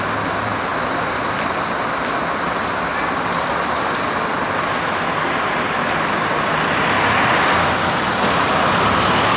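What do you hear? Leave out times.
Caio Apache VIP II city bus on a Mercedes-Benz OF-1722M chassis, its diesel engine running steadily at idle.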